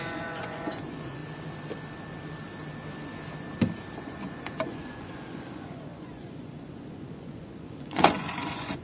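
CD-ROM drive running without its cover, its spindle motor winding the disc down after being stopped: a steady whine that fades and falls in pitch about five and a half seconds in. A few light clicks, and a louder knock near the end.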